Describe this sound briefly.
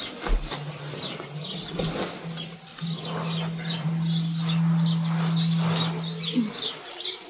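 Many small birds chirping and twittering in quick, high, scattered notes, faint throughout.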